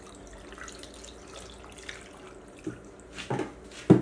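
Water poured from a pitcher into a glass blender jar packed with tomatoes and onion, a steady pour. Near the end come a few short knocks, the loudest about four seconds in.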